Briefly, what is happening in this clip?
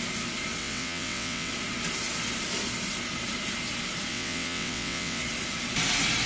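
Kitchen faucet running into a stainless steel sink.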